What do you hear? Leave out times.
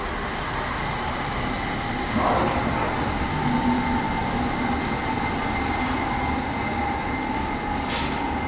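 London Underground train running in alongside the platform and slowing.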